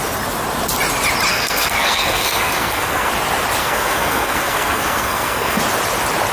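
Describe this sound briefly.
River water flowing steadily.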